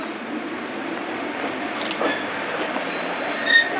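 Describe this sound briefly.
Tenryu Hamanako Railroad TH2100-series single diesel railcar slowly pulling into the station, running steadily and growing louder as it nears.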